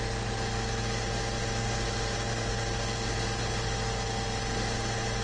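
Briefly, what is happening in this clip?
Steady background hum and hiss: room tone with a few faint constant tones and no distinct events.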